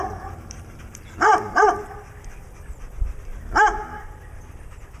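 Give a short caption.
A dog barking in short bursts.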